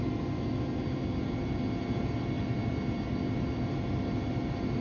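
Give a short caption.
Helicopter engine and rotor heard from inside the cabin in flight: a loud, steady drone with thin high whining tones over it.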